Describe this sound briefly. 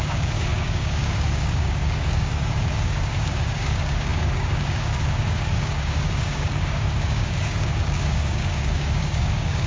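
Steady low drone of a Bustech CDI double-decker bus cruising on a wet road, engine and drivetrain rumble mixed with tyre and road noise, heard from inside the cabin.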